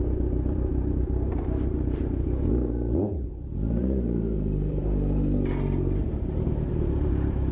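Motorcycle engine running at low speed. A little over two and a half seconds in its note dips briefly, then falls and rises again as the throttle changes.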